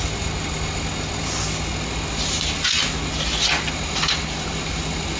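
A few soft clicks and rustles of a paper notebook being picked up and handled, about two and a half seconds in and twice more over the next second and a half, over a faint steady low hum.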